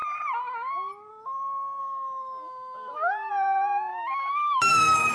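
Husky puppy howling: a run of wavering, gliding howls, one of them held steady for about a second and a half. Near the end it cuts to a louder howl from an adult husky over a rushing noise.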